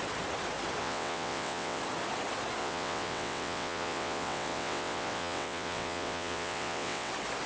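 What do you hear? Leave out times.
Tidal rapids: seawater rushing through a narrow inlet and breaking into white water, a loud, steady, unbroken rush.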